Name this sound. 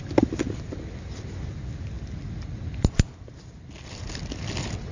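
clicker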